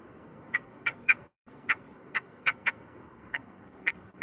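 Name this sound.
robin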